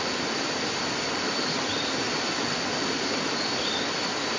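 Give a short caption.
Stream water running steadily.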